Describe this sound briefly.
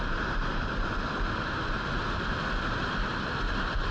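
Churning whitewater below a river dam, rushing steadily.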